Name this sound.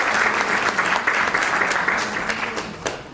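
applause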